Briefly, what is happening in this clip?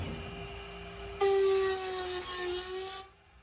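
CNC router spindle whining steadily at 24,000 rpm.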